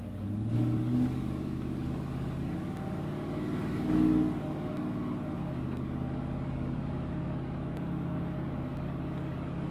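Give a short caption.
An LS-series V8 in a swapped vehicle pulling away and accelerating on the road, not yet at full operating temperature.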